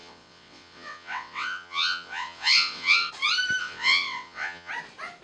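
Newborn puppies, nine days old, crying in a run of short high squeals, about three a second, each rising in pitch then holding. The cries begin about half a second in, are loudest a little past the middle and trail off near the end.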